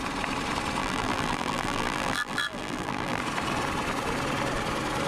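Miniature steam traction engines running as they drive slowly past, a steady busy mechanical chuffing and clatter with steam hiss. The sound dips briefly about halfway through.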